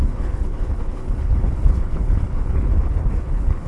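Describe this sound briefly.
Wind buffeting the microphone on a moving Honda C90 Cub, a steady low rumble, with the bike's small single-cylinder four-stroke engine running at a steady cruise beneath it.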